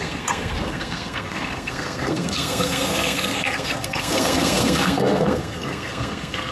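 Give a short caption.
Hot water from a boiler purge hose running into a utility sink.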